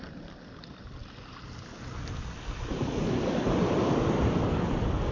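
Sea waves breaking and washing up a shingle beach, the rush of surf swelling up about halfway through.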